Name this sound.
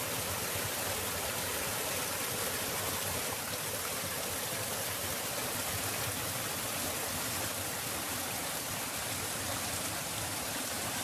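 waterfall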